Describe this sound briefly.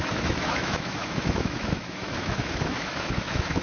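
Strong wind buffeting the microphone in uneven gusts, over the rushing noise of the sea around a sailboat under way.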